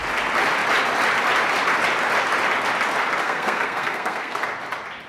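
Audience applauding, the clapping steady at first and dying away near the end.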